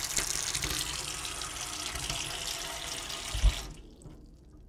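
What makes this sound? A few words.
faucet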